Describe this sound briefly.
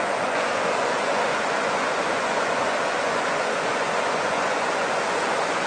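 Shallow river rushing steadily over a stony bed.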